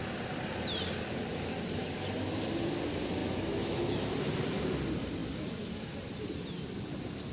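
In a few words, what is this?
background noise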